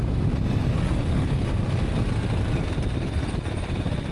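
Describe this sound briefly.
Motorcycle engine running while riding on the road.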